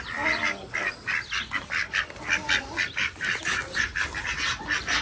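Domestic goose and ducks calling softly: a quick run of short, quiet calls, about four a second.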